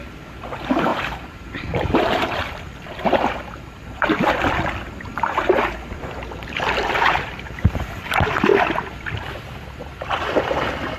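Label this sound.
water splashing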